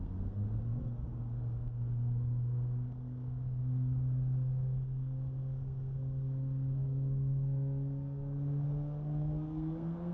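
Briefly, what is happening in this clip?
2006 Dodge Viper SRT-10's 8.3-litre V10 engine under way.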